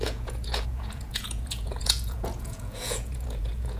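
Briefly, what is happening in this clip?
Close-miked chewing of mouthfuls of rice bibimbap: many small, sharp, wet clicks and crunches in an irregular run, over a steady low hum.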